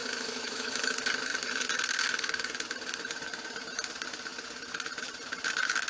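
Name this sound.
model steam engine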